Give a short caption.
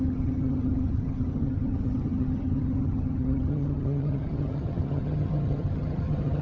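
Scania N230UD OmniCity double-decker bus's five-cylinder diesel engine heard from inside the passenger saloon.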